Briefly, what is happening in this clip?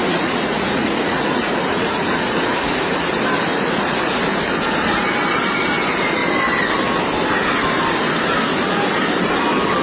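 Torrent of muddy floodwater rushing through narrow streets: a steady, even rush of water noise.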